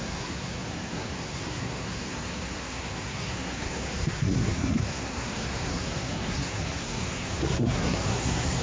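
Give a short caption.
Outdoor ambience.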